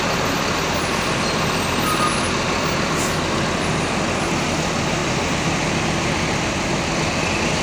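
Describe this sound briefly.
Large diesel coach-bus engine idling steadily, a low even hum.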